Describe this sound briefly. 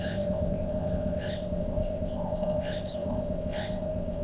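Outdoor ambience from a waterhole camera's microphone.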